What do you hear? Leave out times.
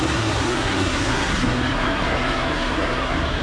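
Steady running of machinery.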